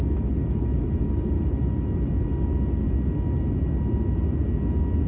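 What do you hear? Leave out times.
Cabin noise of an Airbus A320neo with CFM LEAP-1A engines in flight: a loud, steady rumble of engine and airflow noise, with a thin steady whine that wavers slightly in pitch.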